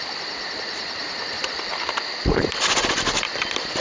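Insects chirping steadily in the grass with a fast, even high pulse. About two and a half seconds in comes a thump, then a second or so of small clicks and knocks, as of paint jars and brushes being handled.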